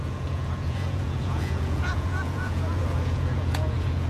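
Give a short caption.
A car engine running with a steady low rumble, with voices chattering in the background.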